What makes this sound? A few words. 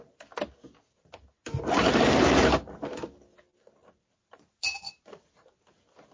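sewing machine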